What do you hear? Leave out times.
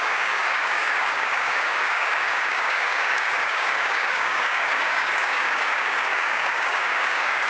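Audience applauding.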